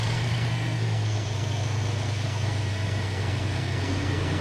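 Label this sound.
truck engine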